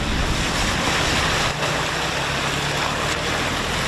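An SUV driving slowly through shallow floodwater, its tyres swishing and splashing water in a steady rush, with its engine running low underneath.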